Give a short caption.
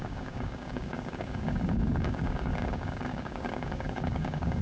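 Steady rain hiss with scattered faint crackles and soft low rumbles that swell and fade several times.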